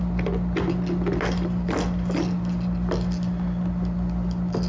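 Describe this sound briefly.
Scattered clicks and knocks of a plastic Fisher-Price stacking-ring toy being handled and tipped over on a high-chair tray, about eight in all.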